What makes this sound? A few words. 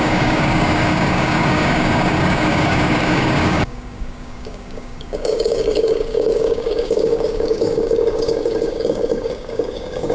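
pouring water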